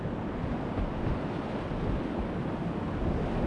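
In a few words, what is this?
river rapid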